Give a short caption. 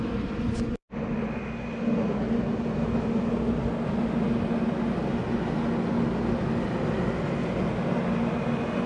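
Engine or generator running steadily at a constant pitch, a low droning hum.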